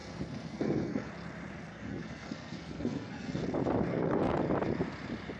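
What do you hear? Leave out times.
Engine of a Borus SCOUT-Pro XL tracked amphibious all-terrain vehicle running steadily.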